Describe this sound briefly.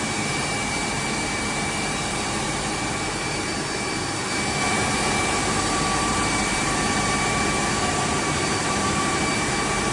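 Breathable PE film cast extrusion line running: a steady industrial din of motors and drives, with a constant high-pitched whine over it.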